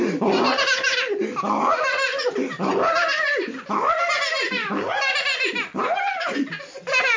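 A small child's belly laughter while being nuzzled and tickled: a run of high-pitched peals of laughter, about one a second.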